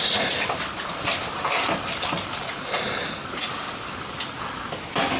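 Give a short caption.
Corn dog batter being mixed by hand in a bowl: a utensil clinks and scrapes irregularly against the bowl.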